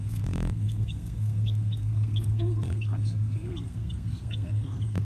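A lone baby chick peeping: short high peeps, about two to three a second, over a steady low hum.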